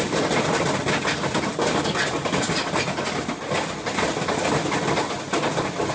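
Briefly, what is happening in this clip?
Stripped-down front-loading washing machine running a violently unbalanced spin, its drum and loose cabinet parts clattering and banging nonstop as the machine lurches and bounces on a trampoline.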